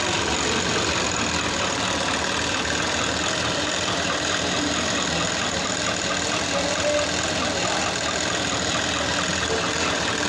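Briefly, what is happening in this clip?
Industrial overlock (picot) sewing machine running steadily at speed, its motor and needle mechanism giving a continuous whir as it stitches a picot edge along the fabric hem.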